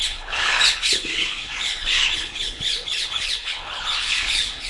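Many Indian ringneck parakeets squawking and chattering in overlapping calls throughout, with a light knock about a second in.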